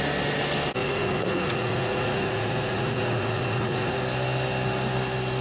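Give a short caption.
Small boat outboard motor running steadily, a constant-pitch drone.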